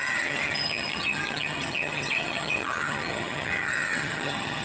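Crows cawing: three harsh caws, one at the start, one about three seconds in and one about four seconds in, with short chirps of smaller birds in between.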